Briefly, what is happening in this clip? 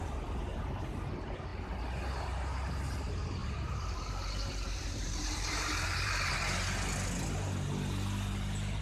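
Street traffic: cars and a bus going by with a steady low rumble.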